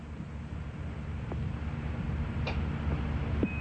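Low steady rumble and hiss of an open mission radio channel, slowly growing louder, with a few faint clicks. Near the end comes one short, steady, high beep: a NASA Quindar tone keying the start of a Capcom transmission to the crew.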